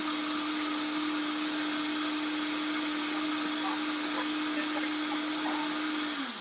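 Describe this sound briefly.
Vitamix blender motor running steadily as it blends an oil-and-vinegar herb dressing.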